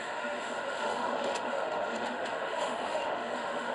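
Steady car cabin noise: an even rush with a low steady hum underneath.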